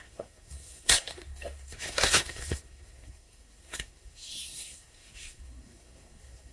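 Smartphone box and phone being handled: paper and cardboard rustles and scrapes with a few sharp taps and clicks, the loudest a little under one and a half seconds in and around two and a half seconds in. About four and a half seconds in, a short tearing rustle of the protective sticker being peeled off the phone's back.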